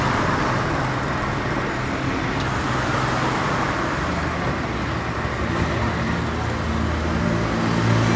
Av. Antônio Afonso de Lima - Vila Lima I, Arujá - SP, 07432-575, Brasil - avenida em Aruja
captação estéreo com microfones internos
Arujá - SP, Brazil